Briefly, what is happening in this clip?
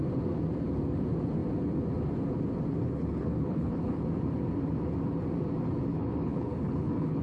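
Steady cabin noise of an airliner in cruise: a low, even rumble of engines and airflow, with a faint steady tone above it.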